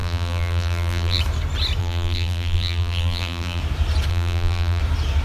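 A bird calling in a quick run of about seven short, high chirps, roughly two a second, over a steady low rumble.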